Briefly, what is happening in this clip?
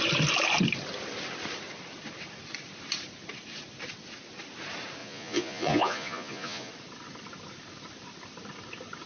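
A chrome pop-up waste plug in a ceramic basin is pressed shut with a few sharp knocks.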